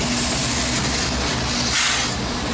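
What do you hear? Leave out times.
Empty coal train rolling past at close range as a mid-train CSX diesel locomotive goes by between empty hopper cars, its engine running with a steady low drone over the noise of steel wheels on the rails.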